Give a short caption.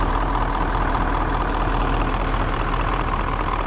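Nissan diesel engine of a Niigata rotary snow blower idling steadily.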